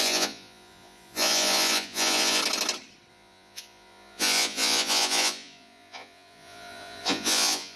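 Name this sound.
impact wrench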